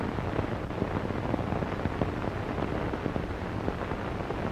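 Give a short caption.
Steady hiss and crackle of an old optical film soundtrack.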